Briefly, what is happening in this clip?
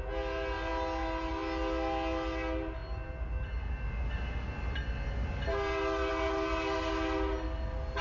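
Diesel freight locomotive sounding its multi-tone air horn in a series of blasts.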